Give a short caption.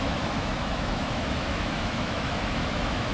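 Waterfall rushing steadily: an even wash of falling water.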